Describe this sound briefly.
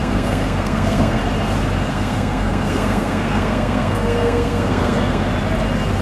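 A steady low mechanical hum under a constant rumbling din, like an engine or machinery running without pause.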